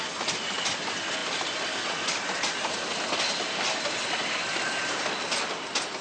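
White Pass & Yukon Route narrow-gauge passenger cars rolling past, a steady rattle of wheels on track broken by irregular sharp clacks as the wheels cross rail joints.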